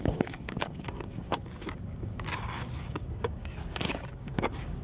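Handling noise inside a parked car: scattered sharp clicks, knocks and rustles as the camera is moved about and fumbled with.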